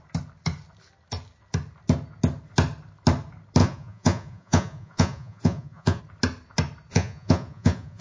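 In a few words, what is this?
metal bar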